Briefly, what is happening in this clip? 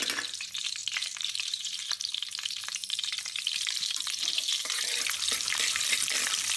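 Cumin seeds sizzling and crackling in hot desi ghee in a kadhai as the tadka starts, with a steel spoon stirring them.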